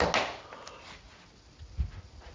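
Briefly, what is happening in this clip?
Handling noises of a plastic DVD case and disc: scattered small clicks and knocks.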